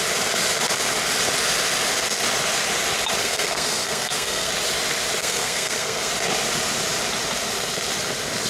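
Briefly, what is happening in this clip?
Chicken yakitori skewers, brushed with tare, sizzling steadily on a wire grill over a charcoal shichirin, with frequent sharp crackles and pops.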